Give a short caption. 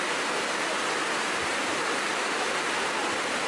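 Waterfall.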